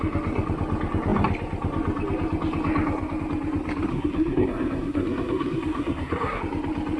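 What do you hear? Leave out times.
Yamaha XTZ 125's single-cylinder four-stroke engine running steadily at low revs with an even pulse.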